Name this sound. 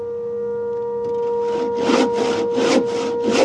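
handsaw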